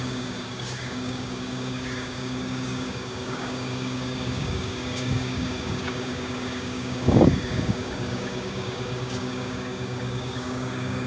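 Steady machine hum: a low drone with a few higher overtones held at fixed pitch. A brief loud bump about seven seconds in.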